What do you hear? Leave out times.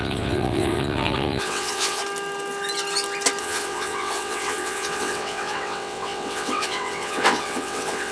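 Water running into the drum of a Whirlpool top-load washing machine as it fills, over a steady hum from the machine.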